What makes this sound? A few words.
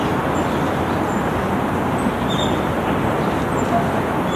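outdoor ambience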